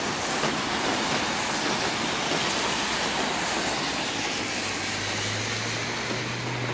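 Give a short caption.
Steady heavy rain with wind, a continuous hiss.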